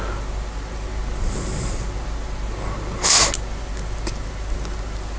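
A short, sharp sniff through the nose about three seconds in, over a steady low electrical hum.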